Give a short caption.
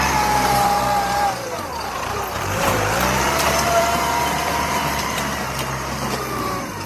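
Kubota M8540 tractor's diesel engine working as its front blade pushes and levels soil.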